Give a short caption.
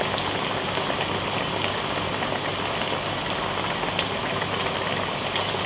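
Batter-coated bread pakoras deep-frying in hot oil in a kadai.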